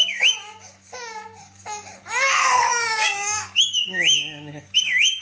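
Indian ringneck parakeet calling with short, sharp whistled notes that swoop up and down, a few times. Between them, about two seconds in, comes a longer wailing, cry-like voice that lasts about a second.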